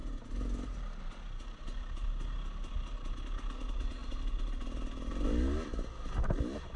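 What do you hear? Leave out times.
Husqvarna dirt bike engine running under load on a trail ride, revving up and falling back several times, with the bike clattering over rough ground and a few sharp knocks.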